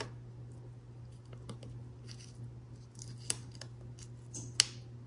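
Small glass mosaic tiles clicking and tapping against each other and the tray as they are set and nudged into place: a few light, scattered clicks, with two sharper ones in the second half.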